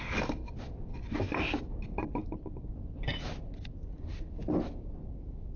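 A hand brushing wood chips off a carved wooden board, with rustling and scraping. Two sharp knocks of wood or a tool against the workbench, about one and a half seconds in and near the end, are the loudest sounds.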